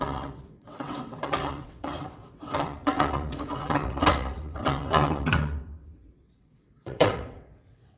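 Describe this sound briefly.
Metal meat grinder packed with powdered soap being taken apart: a run of irregular grating, scraping strokes as its front ring and perforated die plate are worked loose.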